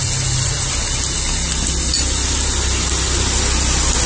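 Thin potato slices frying in hot oil in a small steel pan, a steady sizzle, with one light click about two seconds in.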